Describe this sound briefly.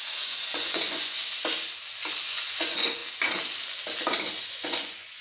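Cottage cheese cubes frying in oil in a pan and being stirred.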